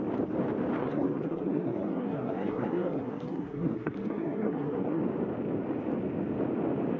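Steady wind rushing over the microphone, mixed with the rolling rumble of a Zero 10x electric scooter travelling along a paved path, with a few small ticks and rattles.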